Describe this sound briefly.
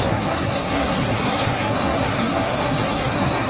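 Mack MP7 10.8 L inline-six turbo diesel of a 2007 Mack CXP613 semi truck running steadily at idle.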